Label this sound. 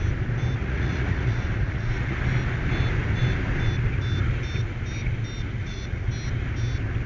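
variometer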